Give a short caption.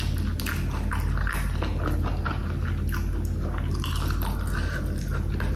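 Close-miked eating sounds: fingers squishing and scooping rice with baby squid and petai beans on a banana leaf, and chewing with many small wet clicks and crackles, over a steady low hum.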